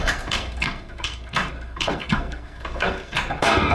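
Metal clicks and knocks from working on a seized crane part, with one sharp crack about three and a half seconds in as it breaks loose; it sounds seized.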